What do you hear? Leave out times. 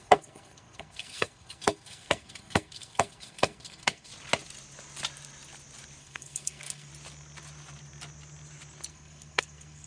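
A run of sharp chopping knocks: three loud strikes.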